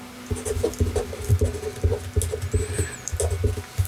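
Marker pen writing a word by hand on a sheet of paper, close to the microphone: a quick string of short, irregular scratching strokes and taps.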